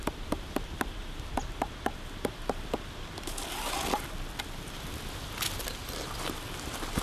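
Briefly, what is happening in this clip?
Wood campfire burning, with steady crackling and many small sharp pops.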